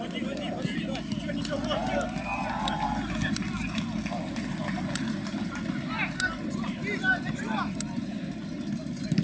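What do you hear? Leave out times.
Sounds of a small-sided football match on an artificial pitch: players' scattered shouts and calls, with sharp knocks of the ball being kicked now and then.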